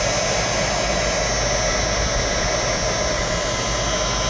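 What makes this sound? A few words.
heat gun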